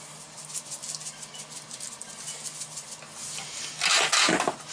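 Hands rubbing salt and pepper into a raw pork loin in a stainless steel tray: faint light ticks and rubbing, with a short, louder rush of noise about four seconds in and a briefer one near the end.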